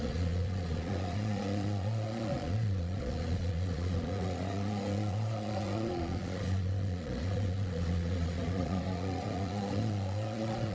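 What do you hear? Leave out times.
Three-rotor rotary engine in a tuned Mazda RX-7 running loudly at a steady speed.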